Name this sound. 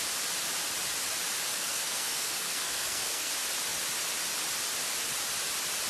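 waterfall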